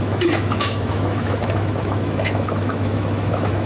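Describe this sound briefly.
Goat trotter broth boiling in an open pressure cooker, a steady bubbling with many small pops, over a steady low hum.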